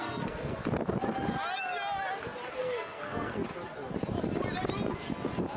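Several people's voices calling out and talking, with a high gliding call about one and a half seconds in.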